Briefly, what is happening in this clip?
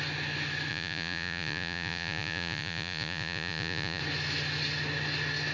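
Diesel passenger train's engine running with a steady, unbroken drone while the train is under way, heard from inside the carriage.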